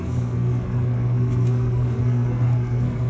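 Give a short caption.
Airport people-mover train running, heard from inside the car: a steady low hum with a noisy rumble under it.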